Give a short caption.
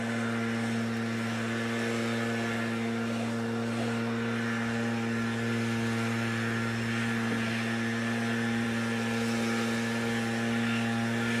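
A backpack leaf blower's small two-stroke engine running at a steady speed, growing gradually louder.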